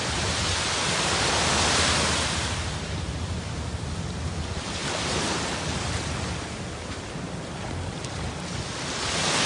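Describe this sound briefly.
Small waves breaking and washing up on a sandy beach.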